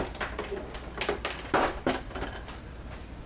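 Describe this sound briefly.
Scattered knocks, clicks and clatter of household handling as a SodaStream bottle is readied and fitted into the machine.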